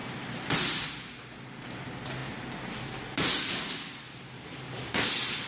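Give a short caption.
Boxing gloves punching a hanging heavy bag: sharp thuds at irregular intervals, about seven in all, some in quick pairs.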